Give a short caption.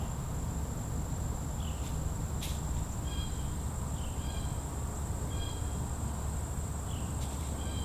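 Woodland insect chorus: one steady high-pitched insect drone.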